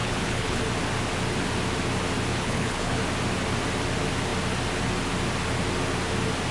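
Steady faint hiss with a low hum: room tone, with no distinct sound standing out.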